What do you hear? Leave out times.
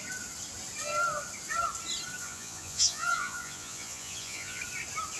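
Several wild birds chirping and calling in a morning chorus.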